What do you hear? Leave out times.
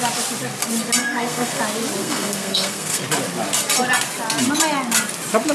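Metal spatulas scraping and clicking on a hot steel teppanyaki griddle as fried rice is stirred and chopped, with sizzling underneath.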